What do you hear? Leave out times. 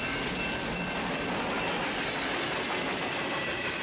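Double-stack intermodal freight cars rolling past.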